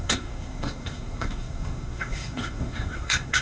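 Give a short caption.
Kitchen knife slicing a peeled cucumber into strips on a wooden cutting board: sharp taps of the blade on the board at irregular intervals, several in quick runs of three.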